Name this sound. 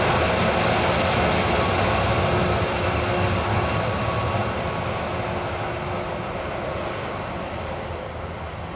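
jet airliner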